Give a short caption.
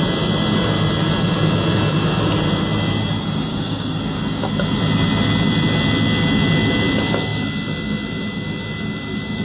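Ultrasonic cleaning bath and small water-circulation pump running.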